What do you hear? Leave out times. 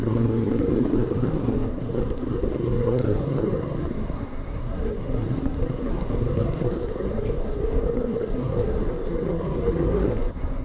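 Yamaha 689 cc parallel-twin motorcycle engine pulling steadily up a winding road, its pitch rising slowly.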